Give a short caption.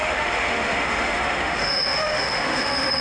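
Passenger coaches rolling slowly along the platform road, their wheels and bogies giving a steady rumble.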